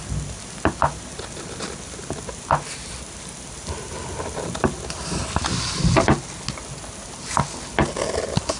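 Fine-tip felt pen drawing on paper: irregular sharp ticks as the tip taps down for short strokes, with faint scratching between them.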